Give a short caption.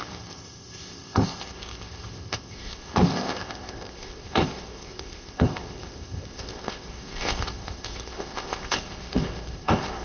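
Council Tool Velvicut Boy's Axe chopping into a felled tree.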